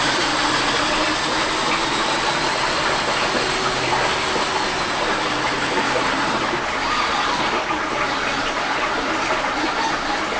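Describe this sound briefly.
Creek water running and splashing around a Redcat Gen8 Scout II 1/10-scale RC crawler as it drives through, with a faint whine from its electric drivetrain rising and falling.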